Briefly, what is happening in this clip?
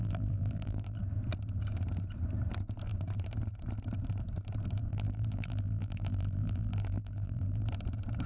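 Steady, loud rumble of wind and tyre noise picked up by a handlebar-mounted camera as a bicycle rolls fast along a muddy dirt trail.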